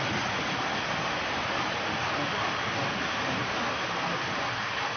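00 gauge model trains running on the club test track: a steady rolling noise of metal wheels on the rails, with the whirr of the locomotive motors.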